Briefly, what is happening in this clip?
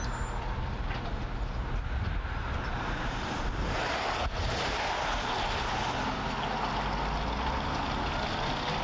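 MAN SV army truck's diesel engine running as the truck pulls away, with tyre and road noise.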